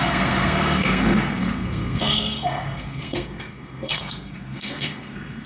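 A few soft, scattered taps and knocks as small date-and-nut balls are set one at a time into a plastic jar.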